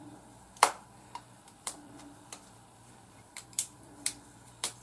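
A string of small, sharp, irregular clicks and snaps, about ten in five seconds, the loudest a little under a second in: fingers with long nails twisting locs of hair and fastening them with tiny rubber bands.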